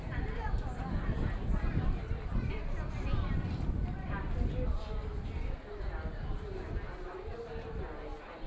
From the square go into the department store, Via bus transit center into MRT stations, The crowd, Binaural recordings, Sony PCM D50 + Soundman OKM II